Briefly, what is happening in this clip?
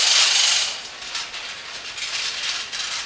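Steam hissing from the vents of the Man Engine, a giant mechanical miner puppet.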